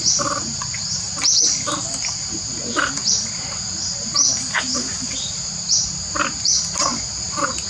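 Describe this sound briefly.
A steady, high insect drone from the forest.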